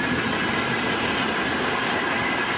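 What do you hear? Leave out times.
A freight train's covered boxcars rolling past on the rails: a steady noise of wheels running on track.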